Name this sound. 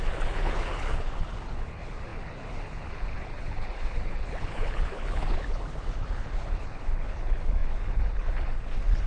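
waves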